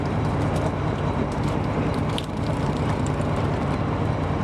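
Fishing boat's engine running at a steady low hum, with scattered sharp clicks over it.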